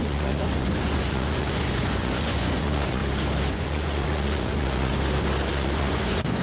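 Motorboat's outboard engine running at a steady low hum, under wind rushing over the microphone and water noise. The engine note changes abruptly about six seconds in.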